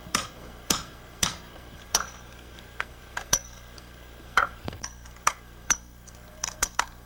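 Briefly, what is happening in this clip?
Cleaver chopping into a very hard chunk of Osage orange wood, trimming its edges square.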